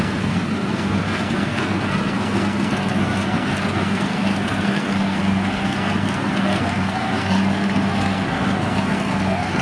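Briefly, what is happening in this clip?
Kubota DC-70G combine harvester's diesel engine and threshing gear running steadily under load as it cuts rice in a soft, muddy paddy.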